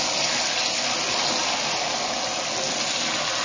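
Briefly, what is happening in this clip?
Unniyappam batter frying in hot oil in a multi-cavity unniyappam pan: a steady sizzle of bubbling oil.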